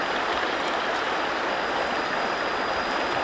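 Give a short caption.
Shallow river running over rocks.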